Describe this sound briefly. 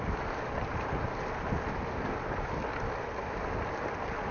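Steady wind noise on the microphone of a camera mounted on a moving bicycle, mixed with the rolling of the bike over the path.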